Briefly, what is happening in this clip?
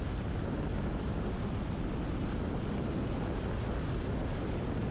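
Cabin noise of a Cessna 172SP: its four-cylinder Lycoming engine and propeller running steadily with wind rushing past, a constant low-heavy drone heard from inside the cockpit.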